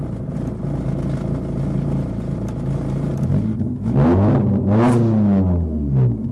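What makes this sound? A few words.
car engine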